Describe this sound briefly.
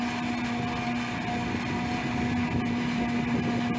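Claas self-propelled forage harvester chopping standing maize into a trailer, with the tractor alongside: a steady, loud machine drone carrying a constant humming tone.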